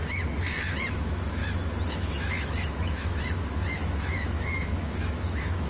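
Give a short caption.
Crows cawing again and again over a steady low engine drone from a tug's diesel. The drone is the loudest sound.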